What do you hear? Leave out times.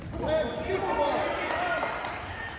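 Basketball game on a hardwood gym floor: the ball bouncing and players' feet hitting the court, with voices calling out across the echoing gym.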